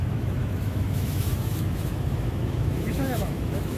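Steady low rumble of city street traffic, with a brief higher hiss about a second in.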